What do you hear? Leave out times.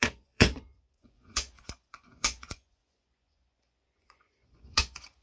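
A hammer strikes a center punch on a rusty iron door-closer arm in a vise, several separate sharp blows.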